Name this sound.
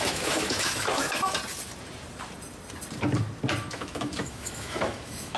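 footsteps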